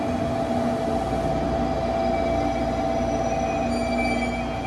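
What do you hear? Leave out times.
JR Kyushu 813 series electric train pulling into the platform close by and slowing, with a steady rumble and a steady high whine.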